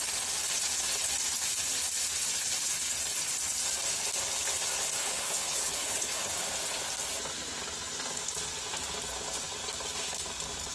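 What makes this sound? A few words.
deep frying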